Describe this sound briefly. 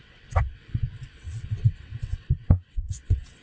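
Mechanical pencil sketching on paper, heard mainly as irregular soft low thumps from the strokes on the drawing surface, with faint scratchy ticks.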